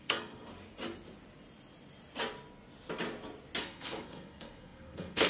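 Steel parts of a boltless rivet rack knocking and clicking as they are fitted together: about nine sharp taps at irregular intervals, the loudest near the end.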